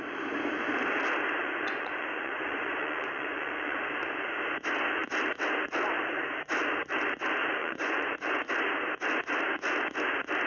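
An ATS-20 shortwave receiver hissing with band noise in USB mode on the 11-metre CB band, with no station tuned in. From about four and a half seconds in, the hiss is broken by brief dropouts two to three times a second as the tuning knob is stepped up through the frequencies.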